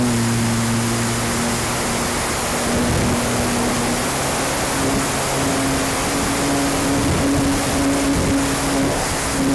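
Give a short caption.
Onboard sound of an electric RC plane in flight: the 12-cell E-flite 160 brushless motor and propeller running with a steady whine over a loud rush of air on the camera's microphone.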